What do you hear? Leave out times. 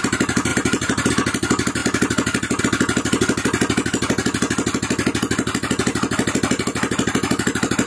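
Robin EY28D 7.5 hp single-cylinder four-stroke engine running at a steady idle, its even firing pulses unchanging.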